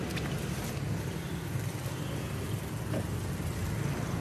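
Car engine running, heard from inside the cabin: a steady low rumble.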